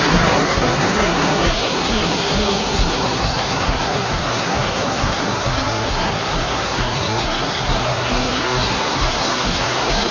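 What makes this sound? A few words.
creek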